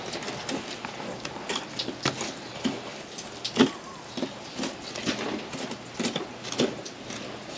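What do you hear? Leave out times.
Fillet knife cutting the flesh of a large Pacific halibut away from its bony frame: wet slicing with irregular clicks and scrapes as the blade rides over the bones.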